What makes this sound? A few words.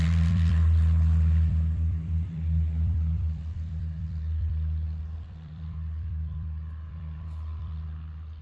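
airplane engine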